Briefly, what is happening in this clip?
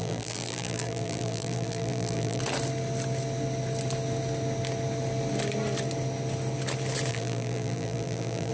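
Steady low hum of supermarket freezer cabinets, with scattered crackles and clicks from plastic-wrapped frozen fish packages being handled.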